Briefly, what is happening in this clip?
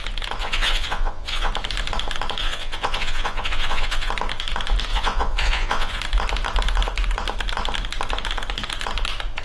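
Fast typing on a Basketweave Arisu split-layout mechanical keyboard with an FR4 plate, lubed and filmed SP-Star Dark Magic Girl switches and GMK keycaps: a dense, steady stream of key clacks.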